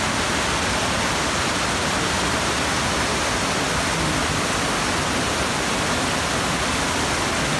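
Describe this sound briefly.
Steady rush of a waterfall: an even hiss of falling water with no change throughout.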